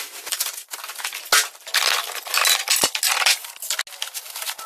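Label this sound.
tools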